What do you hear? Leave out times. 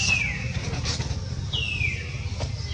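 Baby macaque crying.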